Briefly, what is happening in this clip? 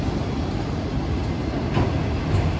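Florida East Coast Railway freight train's autorack cars rolling past: a steady low rumble of steel wheels on rail.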